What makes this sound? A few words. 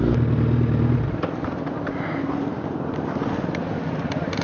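motorcycle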